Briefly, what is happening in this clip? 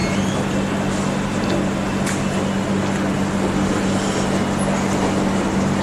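A steady low mechanical hum under a constant noisy background.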